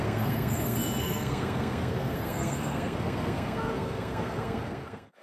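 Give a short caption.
City street traffic noise, a steady rumble of road vehicles.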